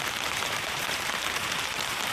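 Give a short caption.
Heavy rain falling steadily on a tarp.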